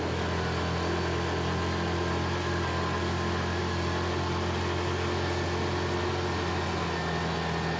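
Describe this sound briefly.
Yamaha Rhino 450 UTV's single-cylinder engine running under way, heard from the seat.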